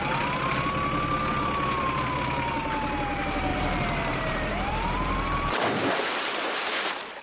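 A siren wailing, with one tone that rises, falls slowly and rises again, over a steady low engine hum. Both cut off about six seconds in by a loud splash as a toy crane truck drops into water.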